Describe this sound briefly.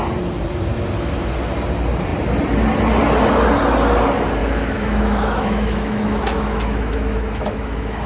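Road traffic passing: three cars in turn, each swelling and fading over a steady low engine hum.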